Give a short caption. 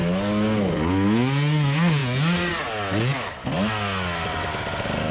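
Enduro dirt bike engine revving.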